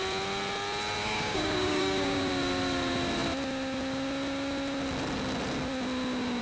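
Suzuki GSX-R 750's inline-four engine at high revs, heard from on board over wind rush. The pitch climbs, then falls sharply with an upshift about a second in and another about three seconds in. After that the revs sag slowly until the sound breaks off near the end.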